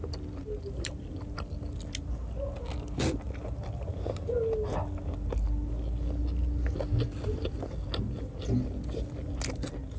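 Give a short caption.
Close-miked chewing of pork adobo and rice eaten by hand, with many sharp wet clicks scattered throughout.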